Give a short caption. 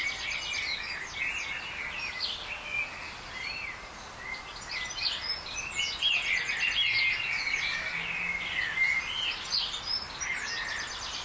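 Garden birdsong.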